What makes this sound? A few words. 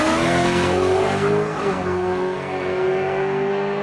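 car engine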